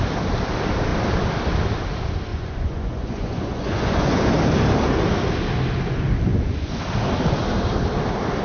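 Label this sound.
ocean waves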